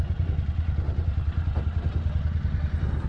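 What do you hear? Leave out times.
Motorcycle engine idling at a standstill with a low, pulsing beat.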